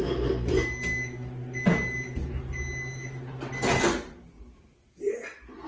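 Microwave oven beeping three times to signal that its heating cycle, melting butter, has finished, with a sharp click between the beeps. A short clatter follows near the end, over a low hum that fades out.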